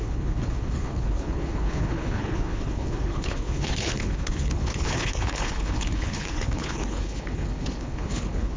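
Wind buffeting the microphone, a steady low rumble, with a few sharp clicks and crackles, the loudest about three and a half seconds in.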